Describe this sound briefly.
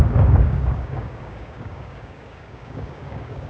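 Thunder rumbling over steadily falling rain.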